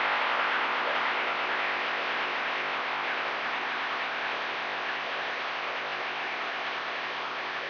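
Steady, even hiss with no distinct events, as picked up by a trail camera's microphone, with a faint thin high-pitched whine running above it.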